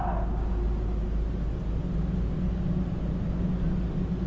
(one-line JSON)
{"title": "Muntjack on Malvern Hills, Malvern, UK - Muntjack", "date": "2021-06-14 01:13:00", "description": "These very shy and infrequent visitors to our area are heard moving across the landscape of the hills on a windy night. I believe there are 2 of these deer in this clip captured with the microphones on the roof of the house.\nI have placed the location where I believe the Muntjacks might be.\nMixPre 6 II with 2 x Sennheiser MKH 8020s.", "latitude": "52.08", "longitude": "-2.34", "altitude": "239", "timezone": "Europe/London"}